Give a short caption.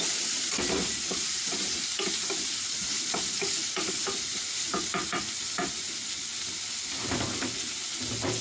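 Diced vegetables sizzling steadily in a frying pan.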